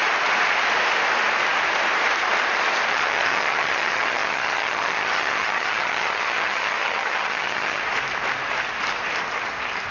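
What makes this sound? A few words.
applause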